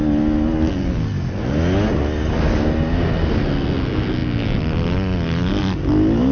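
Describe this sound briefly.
Motocross bike's engine heard from on board, revving up and dropping back again and again as the rider accelerates, shifts and brakes through the corners, over a constant rush of wind and track noise.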